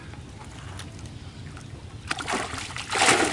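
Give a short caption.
Shallow water splashing and sloshing as a cast net is hauled in and lifted out, with water trickling from the mesh. The splashing comes in several separate bursts.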